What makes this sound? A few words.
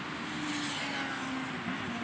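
metro train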